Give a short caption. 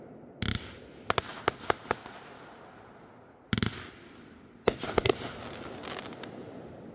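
Fireworks going off.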